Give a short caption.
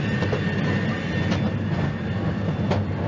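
Steady low machine rumble on a truck assembly line, with a few faint clicks.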